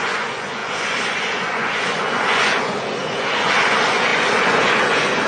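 Jet engine noise from an F-35B Lightning II, a steady rushing sound that grows louder in the second half.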